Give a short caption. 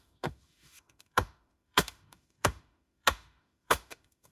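Hatchet chopping into the side of a wooden pole stood on a log chopping block, hewing chips off it.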